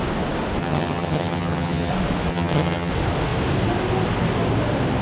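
Steady rushing noise with an indistinct murmur of crowd voices underneath.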